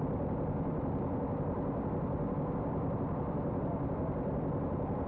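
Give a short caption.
Sport motorcycle engines idling steadily, the nearest a Kawasaki Ninja 250 parallel-twin.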